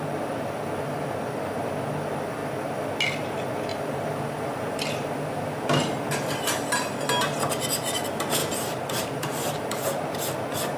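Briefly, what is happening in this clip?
Metal spatulas chopping and scraping freezing yogurt ice-cream base on the steel cold plate of a rolled-ice-cream machine.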